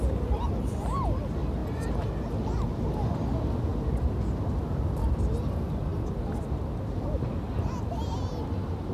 Richmond Green - Sunny, windy and noisy day in Richmond
Pretty noisy environment. Sunday in Richmond on Thames, lots of kids, planes, someone playing an electric guitar not far from me... Although I have a decent, long hair DeadCat, the wind still can be heard.
Sony PCM D100 and a little EQ
22 April 2018, ~11:00